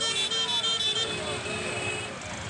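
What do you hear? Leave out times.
A crowd of people talking and calling out on a roadside over traffic noise.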